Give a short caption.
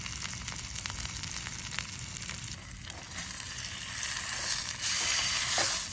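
Saikyo-yaki (miso-marinated fish) sizzling as it grills on a campfire grill, the hiss jumping in level at several cuts between shots.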